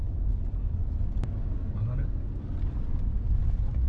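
Low, steady rumble of a car driving, heard from inside the cabin, with a single sharp click about one and a half seconds in.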